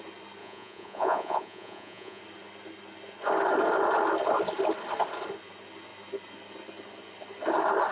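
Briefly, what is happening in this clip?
Bench drill press running steadily while a 29 mm boring tool cuts into a cast-iron AM6 cylinder barrel's exhaust port. The spindle is set faster than suits this size of tool. The cutting noise comes in bursts as the tool is fed down.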